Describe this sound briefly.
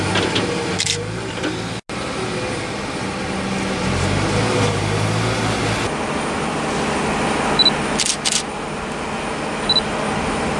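Diesel farm machinery running, chiefly a telehandler's engine as it loads and tows a mobile silage feed hopper. The engine note changes several times.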